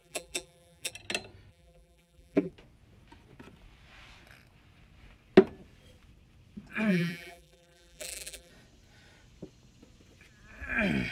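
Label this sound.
wrench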